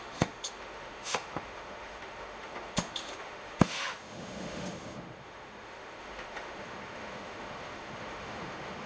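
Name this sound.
gas torch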